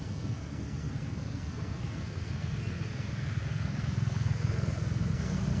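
Steady low rumbling background noise with a faint hiss above it, slowly growing a little louder toward the end.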